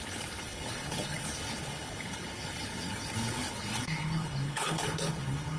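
Hot oil sizzling and crackling in a wok as battered potato fritters deep-fry and are lifted out with a wire strainer. About four and a half seconds in come three quick, sharp metallic clinks as the metal spatula strikes the wire strainer.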